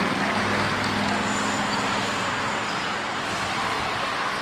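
Road traffic noise, a passing motor vehicle's engine drone fading within the first second or so, over a steady background rush.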